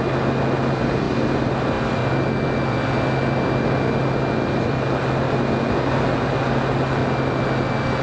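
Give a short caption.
Phoenix 2000 electric RC glider's brushless motor and propeller running, a steady high whine over loud wind rush on the onboard camera.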